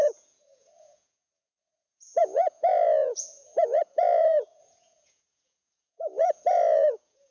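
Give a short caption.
Spotted dove cooing.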